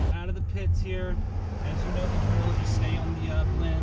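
Steady low drone of a Bentley Bentayga's twin-turbo W12 engine and tyres heard from inside the cabin as it drives onto the track, with a man talking over it.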